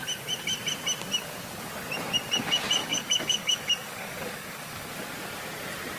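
Osprey calling from its nest: two runs of short, high whistled notes, about five a second, the second run longer than the first.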